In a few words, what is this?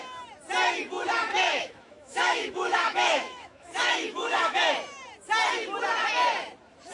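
crowd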